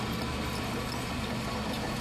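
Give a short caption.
Small crawler bulldozer's diesel engine running steadily under load as the dozer pushes a heap of wet mud.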